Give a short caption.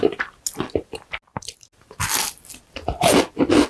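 Close-miked crunchy bites and chewing of orandah, a Korean candy of puffed grains bound with syrup: dense runs of crisp crunches.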